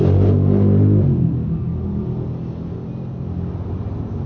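A motor vehicle's engine running nearby, loud for about the first second, then dropping and fading away steadily.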